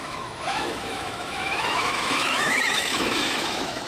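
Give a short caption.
Brushless electric motor of a Thunder Tiger SSK v2 RC truck whining up and down in pitch as it speeds up and slows, with its tyres crackling over gravel and broken concrete.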